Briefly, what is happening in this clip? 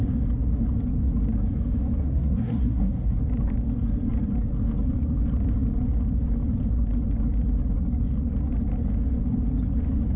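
Steady low rumble of wind buffeting a bicycle-mounted camera's microphone, mixed with the rolling noise of a bicycle on a paved path.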